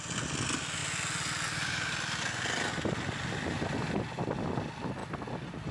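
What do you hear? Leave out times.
Motorcycle engine running steadily while the bike rides along a street.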